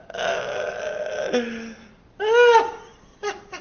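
A man laughing heartily: a long breathy laugh, then a short, loud cry that rises and falls in pitch about two and a half seconds in.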